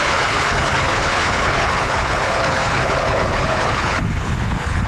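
Volkswagen Golf R Variant's turbocharged 2.0-litre four-cylinder running at speed, a faint engine note under a steady rush of tyre and wind noise. The sound changes abruptly about four seconds in.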